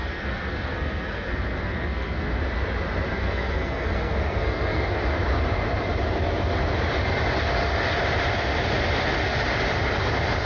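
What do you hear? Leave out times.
Antonov An-124-100's four D-18T turbofans at high power on its takeoff roll. The jet roar grows steadily louder as the aircraft approaches.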